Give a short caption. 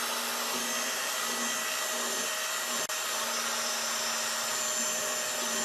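Electric hand mixer running steadily at an even speed, its whisk beaters mixing sponge-cake batter of whipped eggs, sugar and flour: a continuous motor whine.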